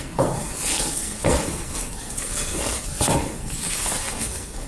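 Soft, irregular scraping and squishing of bread dough being stirred by hand with a utensil in a mixing bowl, as flour is worked into yeast water and melted butter for pretzel-bun dough; a few strokes stand out slightly louder.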